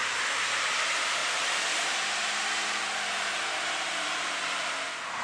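A 2022 Ford F-150 PowerBoost's 3.5 L twin-turbo V6 runs hard on a chassis dyno during a tuning pull. Its engine note is faint under a loud, steady rushing noise, and the rush dips briefly near the end.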